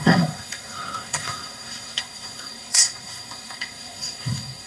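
Scattered light clicks and soft knocks from something being handled close to the microphone, with one sharp click about three seconds in.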